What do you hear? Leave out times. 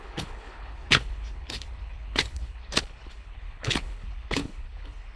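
Dry branches being snapped by hand and underfoot for firewood.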